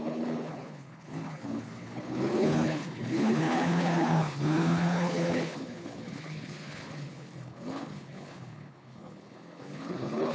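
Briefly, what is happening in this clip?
Crossfire Mustang Evo 2's 250cc water-cooled four-stroke engine, fitted with a Mikuni 30 mm carburettor, revved hard in repeated surges as the quad is drifted. The revs climb and drop again several times.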